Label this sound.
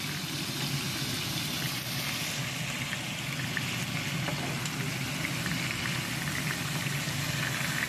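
frying steak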